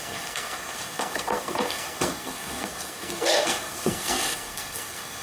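Cardboard box scuffing and knocking as a cat noses and rubs at its corner: a run of short scrapes and taps, the loudest about three seconds in.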